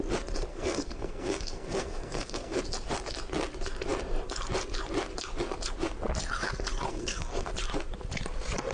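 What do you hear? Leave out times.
Frozen shaved ice crunching as it is bitten from the mound and chewed, close to the microphone: a dense run of crisp crunches and crackles, one after another.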